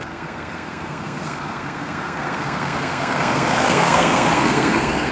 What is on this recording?
Soundscapes > Urban
What: Car passing by sound Where: in Hervanta, Tampere on a cloudy day Recording device: samsung s24 ultra Purpose: School project